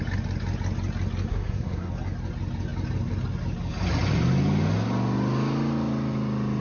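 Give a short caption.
Freshly rebuilt Chrysler 440 marine big-block V8 running on a test stand with a steady, even beat.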